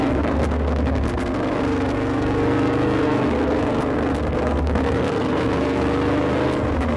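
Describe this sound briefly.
Aprilia Tuono V4's V4 engine running on the road, loud, its pitch rising and falling several times with the throttle, over a constant rush of wind and road noise.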